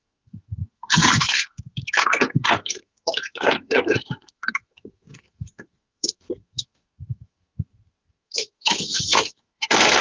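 Scattered crunching and rustling noises coming through a video-call microphone, in irregular bursts that cut in and out to dead silence, thickest in two clusters near the start and towards the end.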